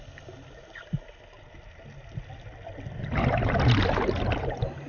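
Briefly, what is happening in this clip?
A scuba diver breathing underwater through a regulator, heard through an underwater camera housing.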